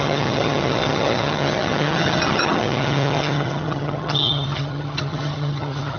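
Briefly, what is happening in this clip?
A metal spoon clinking and scraping against plates and a glass bowl during a meal, in scattered sharp clinks over a steady background noise.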